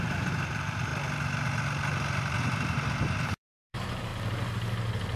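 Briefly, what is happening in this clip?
Engine noise from a snowmobile running across the ice.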